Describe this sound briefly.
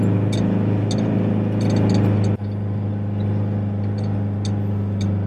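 A 4WD's engine running steadily under load as it climbs a steep gravel track, a low even hum.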